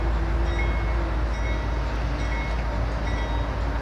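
CSX freight train led by GE diesel locomotives running, a steady low rumble with faint high tones recurring about once a second.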